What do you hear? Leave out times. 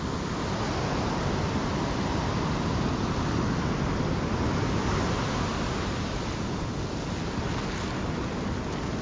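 Heavy ocean surf breaking and washing up the sand in a big swell.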